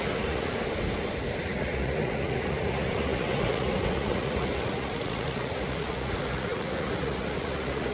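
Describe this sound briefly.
Ocean surf: small waves breaking and washing up a sandy beach in a steady rush, with wind rumbling on the microphone.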